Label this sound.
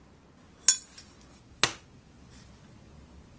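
bench vise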